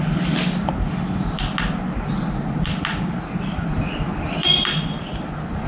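Sharp clicks of the push button on a Lista LED bicycle headlight being pressed: one click, then two quick pairs, as the lamp steps through its light modes.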